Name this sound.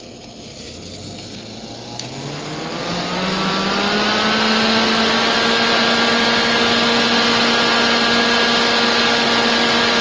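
electric fan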